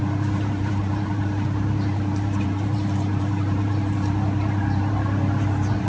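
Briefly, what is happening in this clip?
Steady low hum from a motor or electrical appliance, with a few faint light ticks over it.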